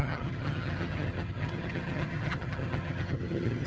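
1996 Suzuki GSX-R750 SRAD's inline-four engine running at low, steady revs. Its pitch falls briefly at the very start as the revs drop.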